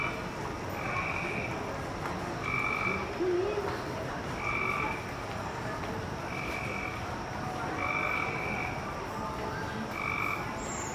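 Frog calls: short croaks of about half a second each, repeating every second or two over a steady background of noise.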